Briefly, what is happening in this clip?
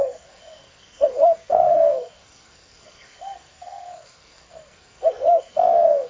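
Spotted dove (tekukur) cooing.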